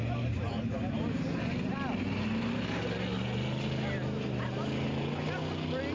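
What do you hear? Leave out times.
Lifted mud trucks' engines revving hard through a mud pit, the pitch climbing and dropping with each burst of throttle.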